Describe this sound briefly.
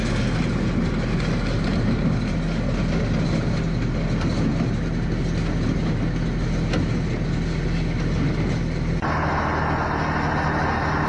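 Massey Ferguson 254S tractor's diesel engine running steadily at a constant speed.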